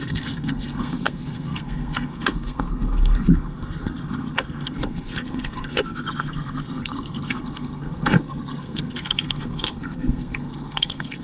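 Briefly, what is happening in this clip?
Irregular small clicks, ticks and scrapes of a screwdriver working screws into a plastic motor bracket while the parts are handled, over a faint steady hum.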